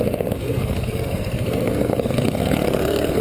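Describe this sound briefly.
KTM 150 XC two-stroke dirt bike engine being ridden hard, its pitch rising and falling continually as the throttle is worked.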